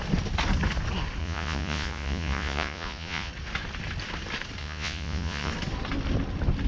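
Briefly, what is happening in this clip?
Full-suspension mountain bike riding down a rocky dirt trail: a low wind rumble on the helmet-mounted microphone under the tyres rolling over dirt and rock.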